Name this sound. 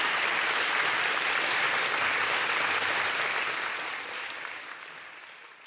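applause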